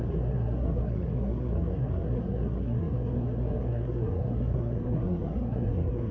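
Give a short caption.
C-47 transport's two radial piston engines droning steadily in flight, heard from inside the cabin, with a constant rush of air noise.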